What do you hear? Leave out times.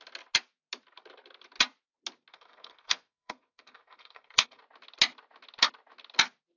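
Small neodymium magnetic balls snapping into place in stacks, as sharp separate clicks in quick runs.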